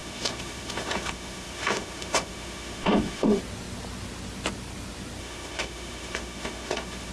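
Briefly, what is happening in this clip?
Light clatter of small objects being handled: scattered clicks and knocks.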